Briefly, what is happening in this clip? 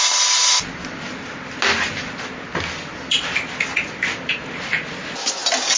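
Benchtop table saw running and cutting veneered door panels.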